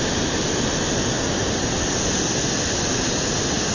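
Steady rush of water pouring over a river dam's spillway.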